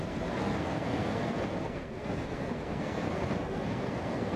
Pharo, Marseille, France - found object/heolian harp/lo-fi
a metal pipe
two horizontals holes
a lot of wind
5 January, ~18:00